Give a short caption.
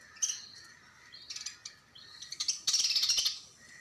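A group of caged budgerigars chirping and chattering without pause, broken by several loud, harsh bursts of calls as they squabble while feeding.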